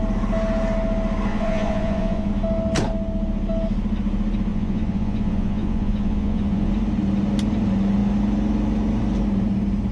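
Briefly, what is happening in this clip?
Peterbilt 389 semi-truck's engine and road noise droning steadily inside the cab.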